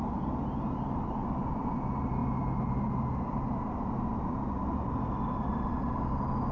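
Car engine and tyre noise heard inside the cabin through a dashcam's built-in microphone while driving, a steady low rumble with an engine hum that shifts slightly in pitch.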